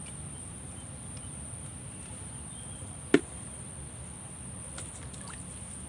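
A single sharp knock about three seconds in, over a steady low background rumble and a faint, steady high whine.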